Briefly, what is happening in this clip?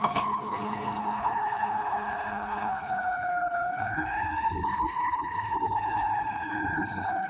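Wailing, siren-like tone in a winter guard show soundtrack, played through gymnasium speakers.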